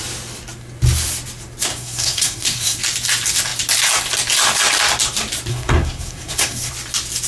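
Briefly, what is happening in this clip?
The paper wrapper of a trading-card pack being torn open and crinkled by hand in quick bursts of rustling, with a few dull bumps against the table.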